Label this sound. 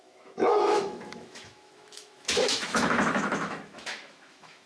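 dog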